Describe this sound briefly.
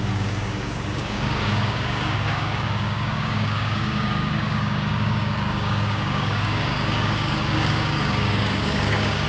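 Exmark walk-behind commercial mower's engine running while cutting grass.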